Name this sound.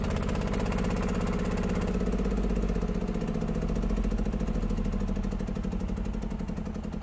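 motor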